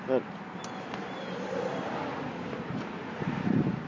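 Steady outdoor background noise, with rustling and a few light clicks from a handheld phone being swung around. A louder rustle comes near the end. No engine is running.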